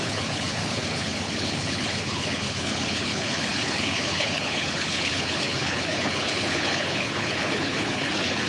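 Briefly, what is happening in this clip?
Norfolk Southern diesel locomotives hauling a slow, loaded coal train past, the engines running with a steady low drone over the noise of wheels on the rails.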